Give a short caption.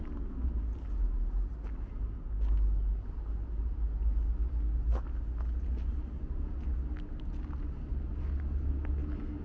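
Outdoor city ambience: a steady low rumble of road traffic, with scattered light clicks of footsteps on snow.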